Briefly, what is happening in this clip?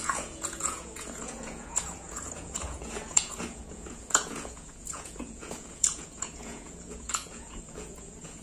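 Close-up mouth sounds of eating sauce-covered fried chicken: chewing and wet lip-smacking in irregular clicks.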